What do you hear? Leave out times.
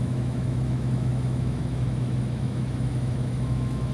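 Cabin noise of a Cessna 208B Grand Caravan EX in flight: its single turboprop engine and propeller make a loud, steady low drone over a rush of air.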